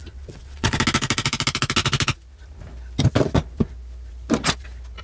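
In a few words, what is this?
impact wrench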